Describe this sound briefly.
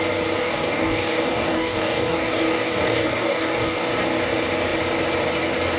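Ellis 1600 band saw, set up as a vertical saw, running with its blade cutting through a metal plate fed by hand. The sound is steady throughout, several held tones over a hiss.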